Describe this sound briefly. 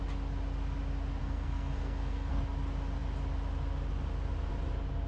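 Diesel engines of two compact track loaders running steadily under load while carrying a garage, with a few sharp knocks and creaks.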